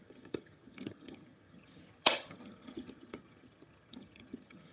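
Small plastic LEGO pieces being handled and pressed together on a small build: scattered light clicks, with one sharper snap a little over two seconds in.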